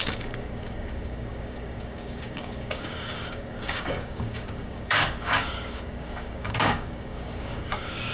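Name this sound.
card pack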